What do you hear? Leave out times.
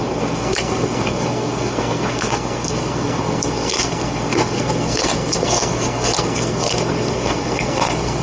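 Close-up chewing of raw gizzard shad (jeon-eo) sashimi, with irregular crisp, crunchy clicks as it is bitten and chewed, over a steady low hum.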